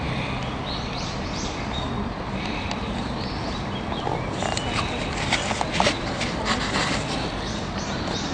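Birds chirping and calling in short, scattered notes, busier in the second half, over a steady low outdoor background noise.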